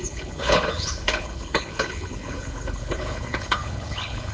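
Metal cooking utensils clinking: a handful of sharp clinks as the ladle and lid are handled on a metal kadai over a clay stove and the lid is lifted. A few short chirps come near the end.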